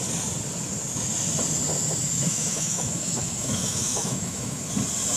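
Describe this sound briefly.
Steam hissing steadily from a small Marschutz & Cantrell Gypsy steam locomotive, with a few faint knocks.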